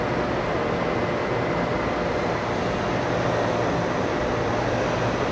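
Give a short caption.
Steady rushing noise with a faint constant hum, typical of a parked electric train's air-conditioning and auxiliary equipment running.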